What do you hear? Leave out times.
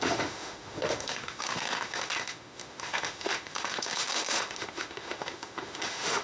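Crinkling and rustling of makeup items and packaging handled close to the microphone, in irregular bursts.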